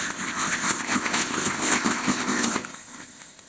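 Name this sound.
concrete mixing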